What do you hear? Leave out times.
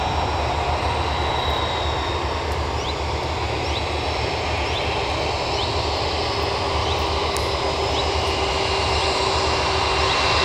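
Airbus A321 airliner's jet engines running.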